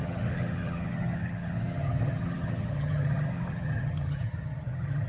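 Nissan Patrol 4x4's engine working under load as it crawls up a steep dirt slope, the revs rising and falling several times.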